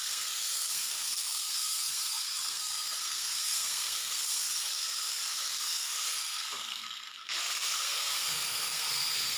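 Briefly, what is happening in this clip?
Electric angle grinder with a sanding disc running at full speed against wood, a steady high-pitched whine over a loud hiss of abrasive on timber.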